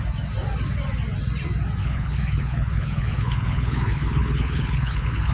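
Outdoor field ambience: a steady, flickering low rumble with an even hiss above it.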